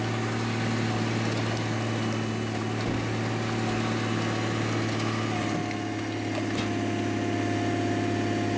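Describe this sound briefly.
Car crusher's engine and hydraulics running steadily under load as the crusher lid flattens stacked junk cars, with a higher whine that comes and goes. Scattered sharp cracks and crunches of metal and glass giving way.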